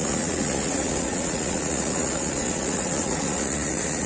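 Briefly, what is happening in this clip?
Combine harvester running steadily at close range while its unloading auger pours wheat grain into a trolley: a constant loud machine drone with a hiss over it, unchanging throughout.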